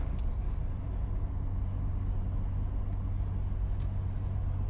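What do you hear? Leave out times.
A vehicle heard from inside its cabin while driving: a steady low engine and road rumble. A few brief faint ticks come through on top.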